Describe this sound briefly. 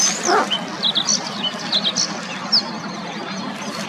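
Bluethroat singing.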